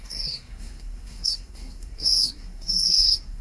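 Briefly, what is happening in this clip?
Baby pigeon (squab) making begging calls while being hand-fed.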